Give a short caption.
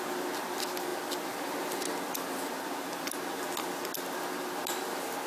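Hex driver turning small screws on an E-Razor 450 RC helicopter's rotor head, giving about six scattered small metallic clicks.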